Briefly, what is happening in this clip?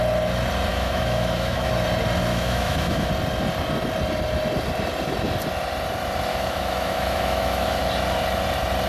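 An excavator's diesel engine runs steadily, with a strong whine over it that steps and dips in pitch a couple of times as the machine works.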